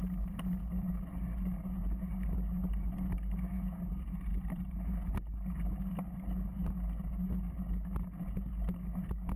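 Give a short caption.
A vehicle's engine running steadily at speed over a dirt track, with heavy low rumble on the microphone.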